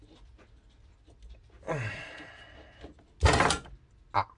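Handling noise on a wooden workbench as an aluminium PC radiator is moved into place: a scraping slide lasting about a second, then a louder knock and rattle, and a short click near the end.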